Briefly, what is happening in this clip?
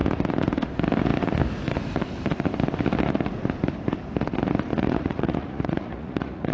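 Senatore Fireworks aerial display: a rapid, continuous barrage of shell bursts and crackling reports.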